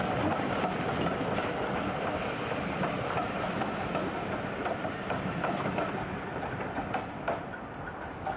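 Train of passenger coaches rolling past and away, its wheels clacking over the rail joints. The rumble slowly fades, and the clacks come further apart toward the end.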